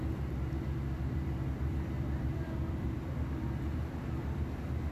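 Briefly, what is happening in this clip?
Diesel engine of a Volkswagen 17.230 OD city bus running at a steady speed, with an even, low engine note that does not rise or fall.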